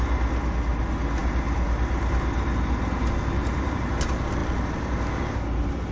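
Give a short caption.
Steady low rumble of a car running slowly, heard inside its cabin, with a few sharp clicks.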